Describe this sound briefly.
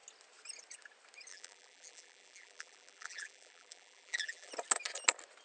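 Short, scratchy, squeaky strokes of a drawing tool across a big paper board as a picture is drawn and coloured in, coming in quick bursts with pauses.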